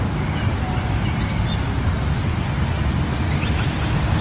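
City park ambience: a steady low rumble of traffic under scattered short bird chirps.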